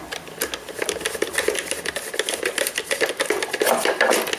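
Flat-head screwdriver turning a terminal screw to clamp a wire in a plastic electrical socket, giving a run of small, irregular clicks and scrapes.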